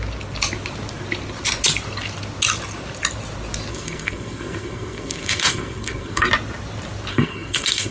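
Snow crab legs being eaten: scattered sharp clicks and cracks of shell and chewing, loudest a little before five and a half seconds in and around seven and a half seconds in.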